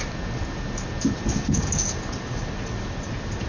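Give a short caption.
Small dog chewing and tossing a toy on carpet: faint clusters of sharp clicks from teeth on the toy, with a few soft thumps.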